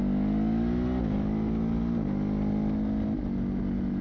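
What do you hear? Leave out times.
A Ducati Monster 937's L-twin engine running through a Mivv exhaust with the dB killer removed.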